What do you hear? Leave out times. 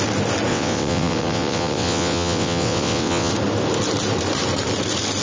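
Plastic salad bag crinkling and rustling as it is handled, emptied and crushed into a bin, over a steady low hum.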